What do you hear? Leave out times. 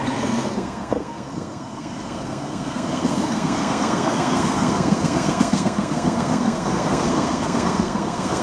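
Colas Rail Class 70 diesel locomotive passing through at speed.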